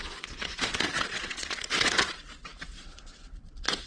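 Clear plastic parts bags crinkling as they are handled and pulled about, in irregular bursts, with a quieter moment about two and a half seconds in before another burst near the end.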